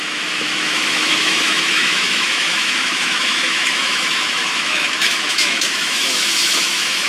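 Steady outdoor background hiss, with a few faint clicks about four and five seconds in.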